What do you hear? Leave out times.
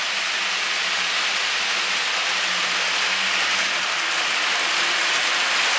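HO scale model trains running on a layout.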